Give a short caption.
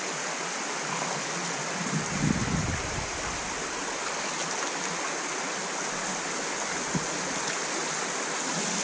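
Shallow creek water running steadily over a riffle, an even rushing hiss.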